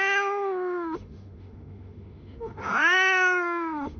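A cat meowing twice, two long drawn-out meows of a second or so each, about a second and a half apart, each dropping slightly in pitch at the end. The second meow is a little louder.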